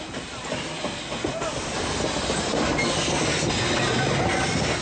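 Steam locomotive 218A rolling slowly past at close range as it runs around its carriages, getting louder as the engine and tender draw level.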